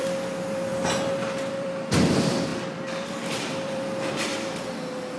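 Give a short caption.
Hay compression and bale-strapping machinery running: a steady whine under irregular clanks and knocks.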